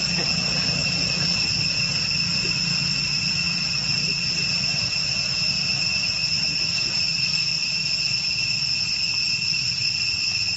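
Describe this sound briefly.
Insects shrilling in one steady, unbroken high drone, over a low steady hum.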